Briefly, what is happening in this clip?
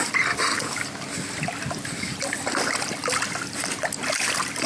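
Water splashing irregularly as a chow chow moves about in it.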